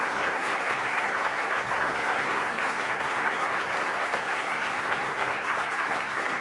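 A roomful of seated guests applauding, a dense, steady clapping that keeps up without a break.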